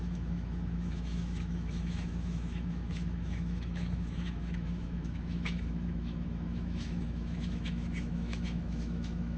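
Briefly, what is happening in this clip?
A steady low hum, with light scuffling and clicking as two puppies wrestle on a foam play mat.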